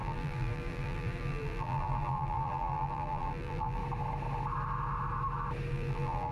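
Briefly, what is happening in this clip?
Small gas-engine air compressor running steadily on deck to feed air to a diver below.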